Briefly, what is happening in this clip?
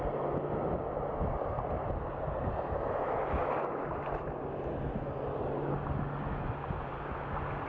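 Shallow surf washing and foaming over a reef flat, a loud steady rush that swells and eases, with a low steady hum beneath it.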